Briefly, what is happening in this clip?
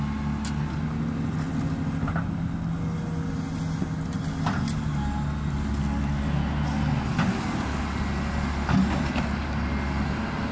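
Yutong YT210.8 crawler excavator's diesel engine running steadily as it digs and dumps gravel, with a few sharp knocks from the bucket and stones.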